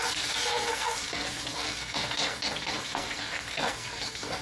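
Minced garlic sizzling in hot oil in a wok, stirred with a wooden spoon that scrapes and clicks against the pan many times.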